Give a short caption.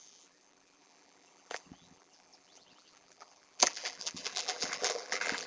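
EPO foam RC Cirrus SR-22 model plane touching down hard on an asphalt runway.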